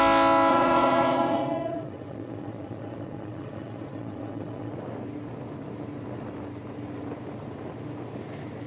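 Locomotive air horn sounding a steady multi-note chord that cuts off about one and a half seconds in, followed by the train's steady running rumble and wheel noise on the rails.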